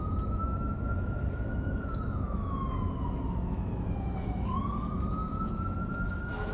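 Emergency vehicle siren in a slow wail: the pitch climbs, slides slowly down, then jumps back up and climbs again, about one cycle every five seconds. A steady low rumble runs underneath.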